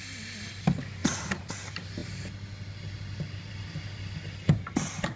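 Pneumatic pop-rivet gun setting rivets through a steel upturn. It fires twice, about half a second in and again near the end; each time there is a sharp snap and a short hiss of exhausting air. A steady low hum runs underneath.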